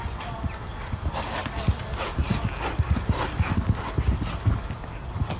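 Hoofbeats of a cantering horse on a sand arena surface: a run of muffled, rhythmic thuds that grow loudest in the middle as the horse passes close, then fade.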